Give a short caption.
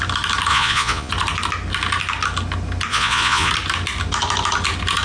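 Fast typing on a computer keyboard.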